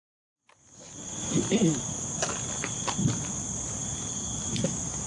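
Steady night-time insect chorus, a continuous high-pitched trill, fading in about a second in. Scattered clicks and rustles of footsteps in grass come through it.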